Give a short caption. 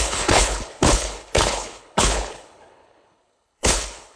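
Ten close gunshots from a competitor's long gun in two quick strings of five, each shot ringing off briefly.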